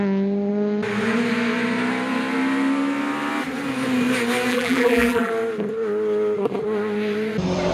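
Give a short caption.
Rally cars, among them a Škoda Fabia R5 and a Peugeot 208 R2, passing one after another at full attack, their engines revving up and dropping again and again through the gear changes.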